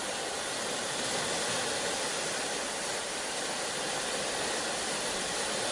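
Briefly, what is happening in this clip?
Atlantic Ocean surf: a steady rushing wash of waves that swells gently a few times.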